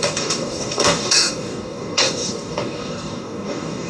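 A metal spoon clinking against a stainless steel sauté pan, four sharp clinks in the first couple of seconds, while the butter sauce is tasted.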